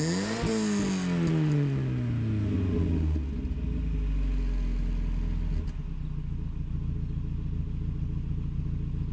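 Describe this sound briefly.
A 1990 Mazda Miata's 1.6-litre four-cylinder engine running through a Car Make Corn V-III dual-tip exhaust, heard at the tailpipes.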